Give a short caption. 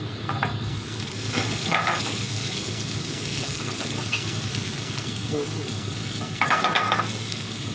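Chopped garlic frying in oil in a nonstick pan, sizzling while a wooden spatula stirs and scrapes it around the pan.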